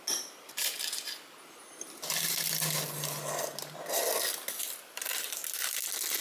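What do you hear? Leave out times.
Air-fried sweet potato fries and chicken fries tipped from a parchment paper liner onto a ceramic plate: crinkling paper and crisp fries clattering onto the plate, in repeated bursts with a few sharp clicks before them.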